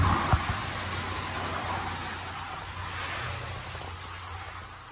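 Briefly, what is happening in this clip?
Mark VII SoftTouch XT in-bay automatic car wash running: spinning brushes scrubbing a foam-covered car with a steady hiss of water, over a constant low hum from the machine.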